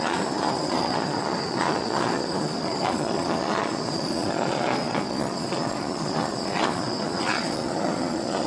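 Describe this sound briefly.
Small handheld torch hissing steadily over wet acrylic paint, with many small crackles, to pop bubbles and bring up cells in the pour.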